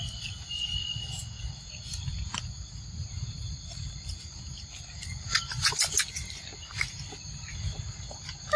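Steady high insect drone over a low rumble, with a quick run of sharp clicks about five and a half seconds in. Near the end comes a short falling squeak from a young monkey.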